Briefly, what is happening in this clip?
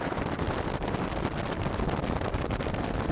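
Motorboat engine running steadily at cruising speed, with wind buffeting the microphone.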